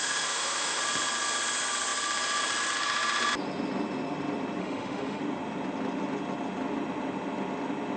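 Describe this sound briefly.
Workshop machining in three parts. First, a power grinder grinds steel.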